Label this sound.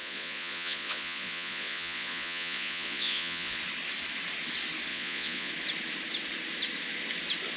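golf drive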